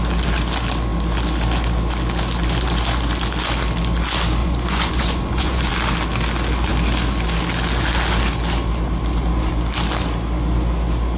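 Clear plastic packaging bag crinkling and rustling as it is handled and opened to take out a nylon knife pouch, in irregular crackles with one louder rustle about four seconds in. A steady low hum sits underneath.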